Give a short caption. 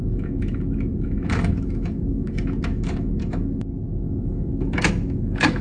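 A key and lock clicking in a cabin door and the door handle rattling.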